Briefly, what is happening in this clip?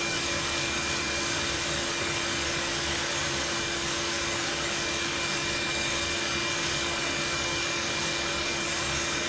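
Shop vacuum running steadily, an even rushing noise with a constant whine, while soot is cleaned out of a gas boiler's firebox.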